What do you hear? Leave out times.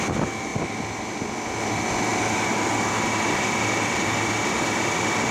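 Refrigeration condensing unit with a Bitzer compressor running steadily while being charged with R22: a continuous mechanical hum with a faint steady high whine.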